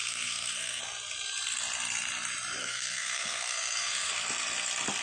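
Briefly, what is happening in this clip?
Electric toothbrush buzzing steadily while held against a cat's teeth.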